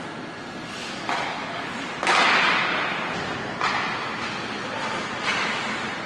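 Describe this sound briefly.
Hockey pucks and sticks cracking against each other and the boards, five sharp hits echoing around the ice rink.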